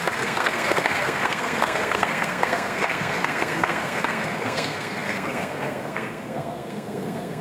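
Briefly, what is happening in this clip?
Crowd applauding.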